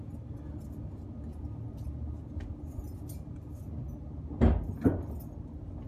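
Car keys jangling and handled, with two sharp clunks close together about four seconds in, over a low steady background hum; the engine has not yet started.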